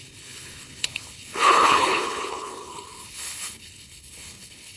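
A person's long breath out, starting sharply about a second in and fading over about a second and a half, after a couple of faint clicks.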